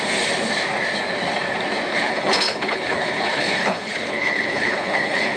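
Iwashimizu Hachimangu funicular car running along its track, heard from inside the car: a steady rolling rumble of the wheels, with a thin high wheel squeal that grows near the end. Two sharp clacks come about two and a half and three and a half seconds in.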